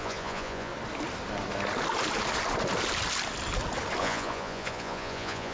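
River water running steadily, with a louder stretch of splashing in the middle, the sound of a hooked salmon being worked into shallow water.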